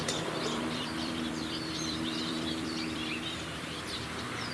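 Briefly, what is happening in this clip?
Many small songbirds chirping and twittering in quick, overlapping notes, over a steady low hum.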